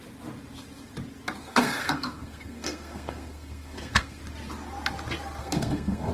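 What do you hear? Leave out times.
Camera handling noise: scattered clicks and knocks as the handheld camera is moved about close to the floor.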